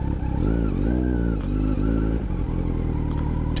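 Kawasaki Z900 inline-four engine with the bike ridden slowly through mud: the revs rise and fall in two swells in the first half, then settle to a steady low-speed run.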